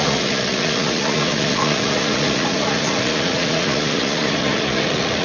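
Amica WA 14680 W front-loading washing machine running, its motor humming steadily as the drum turns and tumbles the laundry.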